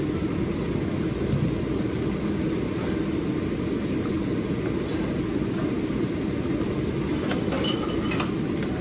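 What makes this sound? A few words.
cooking pot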